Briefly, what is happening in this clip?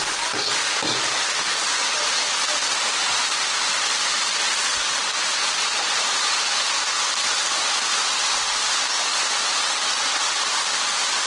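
Vegetables and meat sizzling in a wok over a fire, stir-fried with a metal wok ladle.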